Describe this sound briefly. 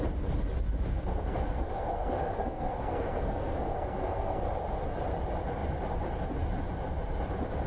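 Hankyu electric train running at speed, heard from inside the front car: a steady rumble of wheels on rail with irregular clicks from rail joints and points.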